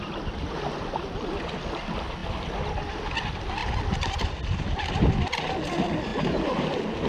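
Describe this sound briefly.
Small waves lapping a gravel shore, with a radio-controlled model boat running out on the lake.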